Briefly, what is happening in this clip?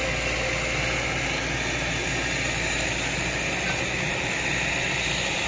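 Kobelco hydraulic excavator running steadily under load as it digs and pushes soil.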